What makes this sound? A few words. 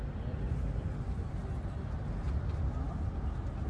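car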